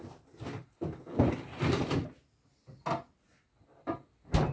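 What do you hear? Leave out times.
Kitchen cupboard doors and drawers opening and shutting, with a string of knocks and clatter as things are handled.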